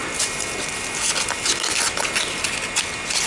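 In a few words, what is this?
card pack wrapper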